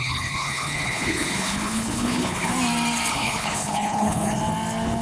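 A drag-strip launch: a car's engine is held at high revs and pulls away hard from the start line. The engine note climbs, breaks about two and a half seconds in at a gear change, then carries on as the car runs away down the strip.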